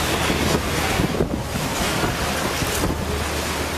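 Wind buffeting the microphone on a moving river tour boat, over the rush of water and a steady low hum from the boat's engine. The gusts are strongest in the middle.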